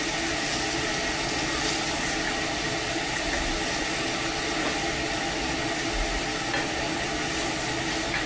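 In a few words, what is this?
frying food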